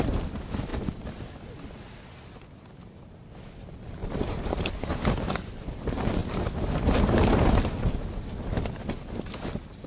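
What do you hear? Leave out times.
Gusts of wind buffeting a small ice-fishing tent, the tent fabric flapping and crackling.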